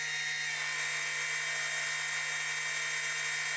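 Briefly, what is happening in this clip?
Industrial sewing machine running with a steady whine as it sews tulle.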